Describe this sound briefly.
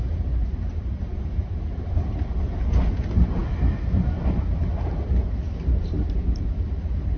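Steady low rumble of a GO Transit bilevel passenger coach running along the track, heard from inside the coach, with scattered faint clicks from the wheels and rails.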